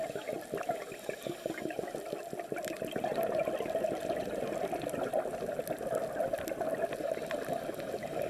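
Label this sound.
scuba bubbles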